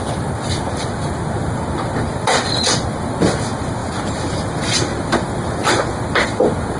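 A run of about eight short, sharp clicks and knocks, the loudest about two and a half seconds in: the driver's door latch and door of a 1974 Porsche 911 being worked as someone opens it and gets in.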